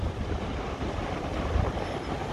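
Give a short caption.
Wind buffeting the microphone over a steady low rumble of street noise.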